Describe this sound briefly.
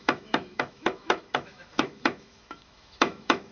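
Two cleavers chopping meat and green pepper directly on an iron griddle.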